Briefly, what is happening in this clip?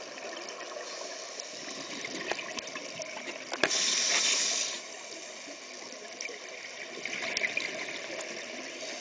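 Scuba regulator bubbles recorded underwater through a camera's waterproof housing.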